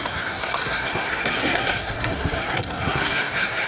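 Stunt scooter wheels rolling on a concrete skatepark bowl, with sharp clicks and knocks from the scooter. Birds call over it, a string of short calls throughout.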